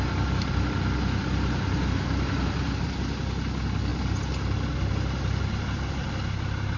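Diesel engines of a John Deere and a New Holland farm tractor running steadily, one towing the other on a chain through deep paddy-field mud.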